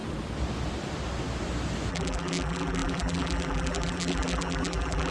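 Steady rush of falling water from a waterfall, an even hiss with a low rumble underneath.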